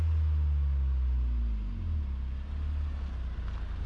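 Acura TSX (CU2) with a Yonaka catback exhaust and PLM header coming up and slowing down. Its low exhaust note drops in pitch over the first couple of seconds, then settles into a steady low rumble as the car rolls in close.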